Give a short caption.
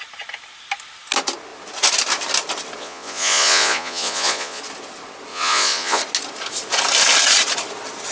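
Paper being sliced on a freshly sharpened knife edge.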